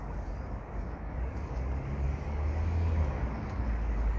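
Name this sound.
outdoor ambience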